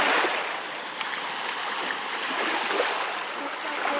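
Small waves washing in over sand and rocks at the water's edge: a surge of surf at the start, then a steady wash.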